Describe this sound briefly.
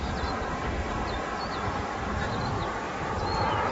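Small birds chirping.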